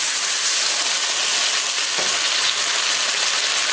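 Water boiling and sizzling hard in a very hot wok of stir-fried vegetables on high heat: a steady, loud hiss.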